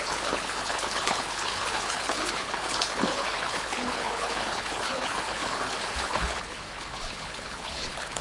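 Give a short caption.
Scattered light clicks and taps of a kitchen knife slicing a green bell pepper over a small glass bowl, over a steady faint hiss.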